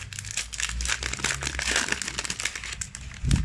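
Foil trading-card booster pack wrapper crinkling as it is handled, a quick run of small crackles.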